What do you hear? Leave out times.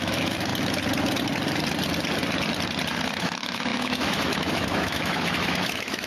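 Several Harley-Davidson chopper motorcycles' V-twin engines running together, heard from a bike riding in the group through traffic.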